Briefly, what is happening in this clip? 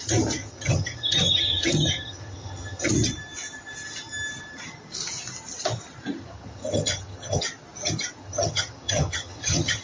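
Tailor's scissors cutting cloth.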